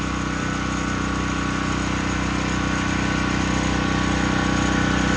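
Yellow open-frame portable generator running steadily with an even engine hum, growing louder toward the end.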